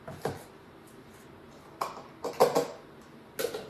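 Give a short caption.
Kitchenware handled on a counter.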